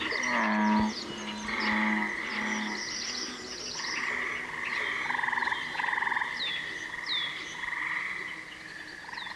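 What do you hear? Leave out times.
A chorus of frogs croaking, with several calls overlapping, some higher and some lower.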